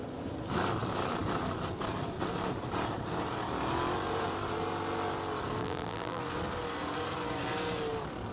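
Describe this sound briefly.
Race car engine heard from onboard at racing speed on a dirt track.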